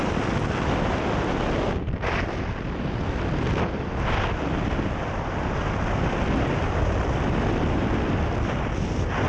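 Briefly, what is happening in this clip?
Loud, steady rush of wind buffeting a skydiver's helmet-camera microphone at the open aircraft door and in freefall, with a few brief dips.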